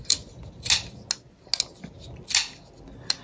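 Vosteed Raccoon button-lock folding knife being worked open and closed: a series of sharp metallic clicks and snaps from the blade and lock, about eight or nine in all, the loudest about a second in and about two and a half seconds in. The action is a little stiff, which the owner puts down to the knife being new and still cold from the mailbox.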